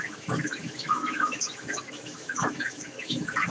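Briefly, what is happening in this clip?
Water trickling and splashing in a small enclosure water basin, with a steady run of irregular drips and small splashes.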